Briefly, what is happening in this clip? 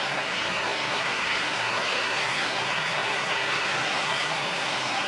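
Twin jet engines of a Boeing 737 running at take-off power as it rolls down the runway: a steady rushing noise with a low hum underneath.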